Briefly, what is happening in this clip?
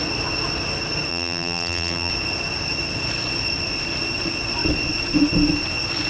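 Steady, unbroken high-pitched insect drone with two sustained pitches, over low background noise.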